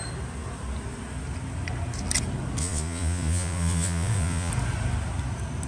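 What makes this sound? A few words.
handling noise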